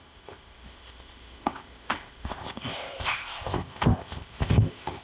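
Embroidery thread being drawn through fabric stretched in a hoop, with soft rubbing and handling noise and a few light clicks and taps, most of them in the second half.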